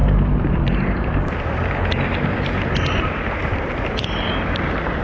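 Heavy rain and wind noise on the microphone, with tyres hissing on the flooded road as cars pass close by. A low engine idle sits underneath at first and fades after a second or two, and scattered sharp ticks of raindrops hit the camera.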